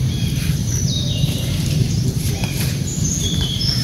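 Steady low outdoor rumble with a few short, high-pitched, falling animal calls over it, about a second in and again around three seconds in.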